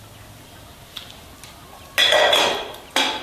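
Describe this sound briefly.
Ceramic dishes and bowls being handled while drying and setting them down: a series of separate clinks and knocks, some with a short ringing tail.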